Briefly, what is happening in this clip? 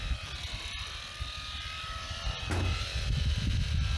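Electric sheep shears running with a steady high whine while crutching a ewe, the wool being cut from around her tail and udder; the pitch dips briefly a few times.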